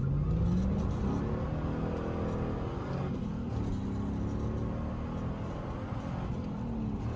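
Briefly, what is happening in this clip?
V8 engine and exhaust of a 2002 Camaro SS (5.7L LS1, Flowmaster exhaust) pulling hard under acceleration. The engine pitch climbs and drops repeatedly through gear changes.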